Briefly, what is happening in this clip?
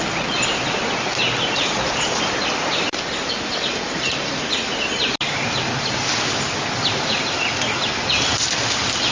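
A shallow stream running over rocks, with birds chirping and a few sharp clicks.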